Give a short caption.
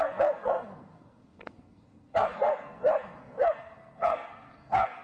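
A husky-mix dog barking at a deer in short bursts of a few barks each.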